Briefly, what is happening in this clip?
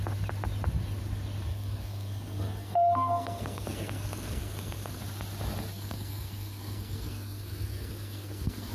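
Sausages and chicken sizzling on a gas barbecue grill, a steady hiss.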